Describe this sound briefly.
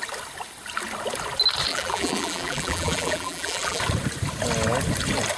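Water sloshing and splashing in irregular strokes as a man wades through shallow water hauling a drag seine net.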